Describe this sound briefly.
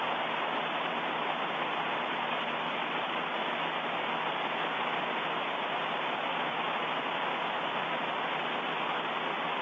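Erupting volcano.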